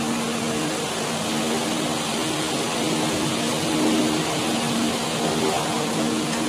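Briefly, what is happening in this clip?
Steady machine hum with a hiss, like a running fan.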